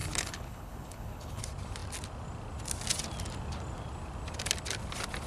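Thin Bible pages rustling and flicking as they are turned in search of a verse, several short rustles spread out over a few seconds, over a low steady background rumble.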